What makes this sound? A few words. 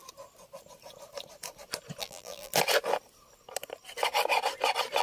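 knife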